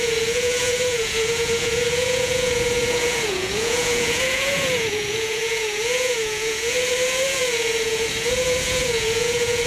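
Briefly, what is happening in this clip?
FPV quadcopter's brushless motors spinning up from rest for takeoff.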